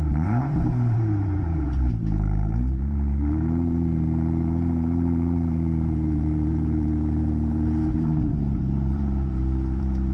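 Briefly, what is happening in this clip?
BMW M2 LCI's S55 twin-turbo inline-six on its stock exhaust, heard at the tailpipes.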